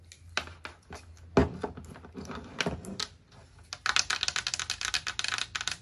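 A plastic straightener brush and its cord being handled and set down on a table, with scattered knocks and clicks, the loudest about one and a half seconds in. Then for about two seconds, a quick run of clicky tapping from long fingernails on the brush and the tabletop.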